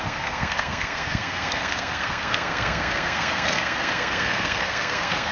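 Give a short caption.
A pack of racing bicycles passing close by: a rushing whirr of tyres and freewheels on asphalt that grows steadily louder as the bunch streams past.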